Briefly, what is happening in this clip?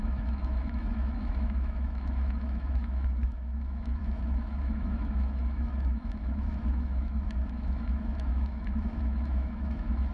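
Wind buffeting a road bike's handlebar-mounted action-camera microphone at about 37 km/h: a loud, steady, low rumble, with the hiss of tyres on the road beneath it.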